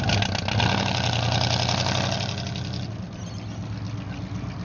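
Engine of a Holden HX ute tractor-truck conversion driving off across grass. The engine note swells in the first couple of seconds, then fades as the vehicle pulls away after about three seconds.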